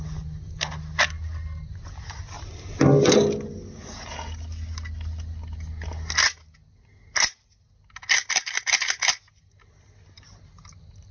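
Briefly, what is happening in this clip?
Metal clicks and clacks of an AK-pattern gun's action and magazine being worked by hand.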